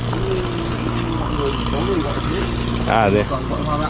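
A steady low hum runs under faint, distant voices. A man says a short 'à' about three seconds in.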